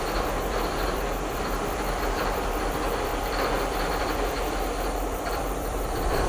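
Diesel locomotive running slowly during shunting, a steady engine rumble with rail noise; it grows louder near the end.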